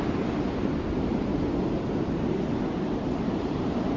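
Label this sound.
ocean surf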